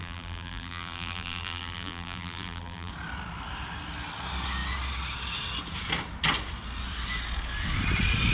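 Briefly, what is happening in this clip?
Motors of electric 1:8 GT RC cars (Serpent SRX8 GTe class) lapping a track: several whines rising and falling with throttle, sometimes overlapping, over wind rumble on the microphone.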